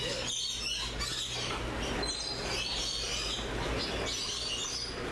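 A flock of small aviary birds chirping and calling over one another in a dense, continuous chatter, with a low steady rumble underneath.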